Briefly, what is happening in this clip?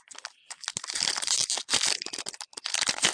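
Foil wrapper of a Pokémon Trading Card Game booster pack crinkling and crackling as hands work it open.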